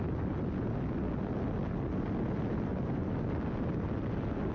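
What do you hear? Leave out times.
Steady wind rushing over the microphone of a Yamaha sport motorcycle riding at speed, covering the bike's running engine and road noise.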